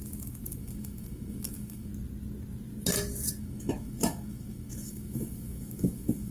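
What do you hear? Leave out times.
Wooden spoon beating thick bean batter in a metal bowl, with scattered knocks of the spoon against the bowl.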